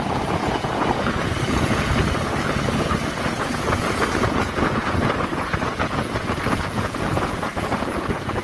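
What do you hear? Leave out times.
Engine and road noise of a vehicle driving steadily along a concrete road, with wind buffeting the microphone.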